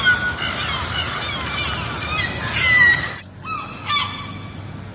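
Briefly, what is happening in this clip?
A flock of birds calling.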